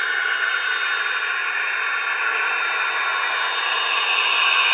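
The DCC sound decoder of a Dapol Class 68 model diesel locomotive plays its engine sound through the small on-board speaker while the model runs along the track: a thin, hissy diesel note with no bass. It grows a little louder and brighter about four seconds in, as the locomotive nears the microphone.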